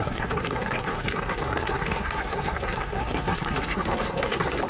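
Snakehead fish pieces simmering in a wok of dark palm-sugar caramel sauce, the thick sauce bubbling with a steady run of small irregular pops and crackles.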